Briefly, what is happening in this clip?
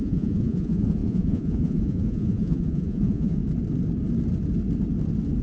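Steady low rumble of a jet airliner's engines and airframe, heard inside the passenger cabin as the plane taxis on the ground.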